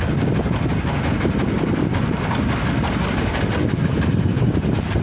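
Fishing boat's engine running steadily while the boat is under way.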